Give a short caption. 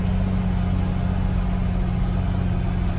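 A heavy vehicle's engine running steadily, heard from inside its cab while driving.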